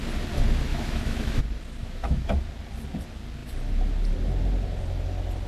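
Motorhome driving slowly, a low engine and road rumble in the cab. A hiss over it cuts off about one and a half seconds in, followed by a couple of light clicks, and the rumble swells again later.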